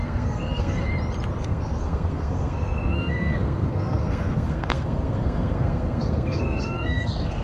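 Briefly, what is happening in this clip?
Adult bald eagle giving repeated high, chirping warning calls in series.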